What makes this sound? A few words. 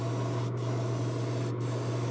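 airbrush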